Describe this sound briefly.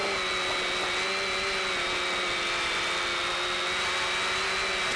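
Quadcopter's brushless motors and propellers whining steadily in flight over a constant hiss, the pitch wavering slightly and dipping briefly a couple of times as the throttle shifts.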